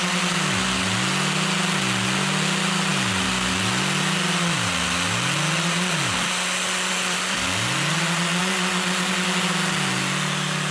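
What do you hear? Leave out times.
LEGO double-blade vacuum turbine spinning at high rpm: a steady, drone-like whir with a loud hiss of rushing air.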